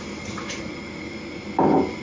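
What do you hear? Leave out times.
Kitchenware clattering.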